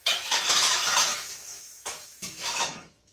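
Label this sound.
drip pans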